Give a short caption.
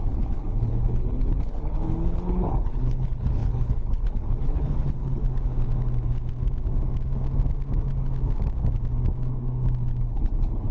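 Mercedes CLA45 AMG's turbocharged 2.0-litre four-cylinder engine heard from inside the cabin, being driven hard. Its pitch rises under acceleration and drops back several times, over a steady rumble of road and wind noise.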